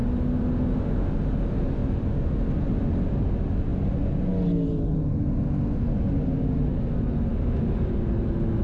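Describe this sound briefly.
In-cabin sound of a BMW E30 race car's naturally aspirated M30 straight-six engine driven hard on track, under heavy wind and road noise.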